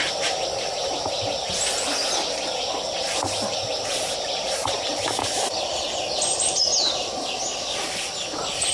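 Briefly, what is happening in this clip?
Birds calling.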